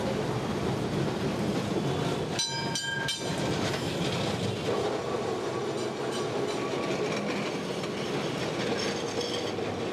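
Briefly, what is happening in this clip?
Electric street tramcar of the Kolkata system running past close by on street track: a steady rumble of wheels and running gear.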